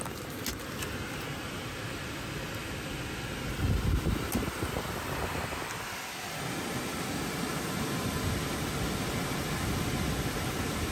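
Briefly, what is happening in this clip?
BMW 335i's 3.0-litre twin-turbo inline-six idling in park at about 1,000 rpm, heard from inside the cabin.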